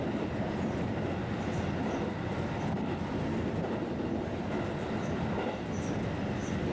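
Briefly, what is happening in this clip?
KiHa 220 diesel railcar running steadily, heard from inside: engine drone and the clickety-clack of the wheels over the rail joints.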